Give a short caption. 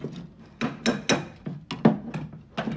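A hand tool tapping and knocking on a car door's bare sheet metal.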